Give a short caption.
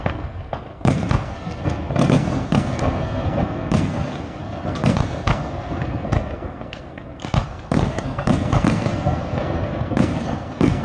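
Fireworks display.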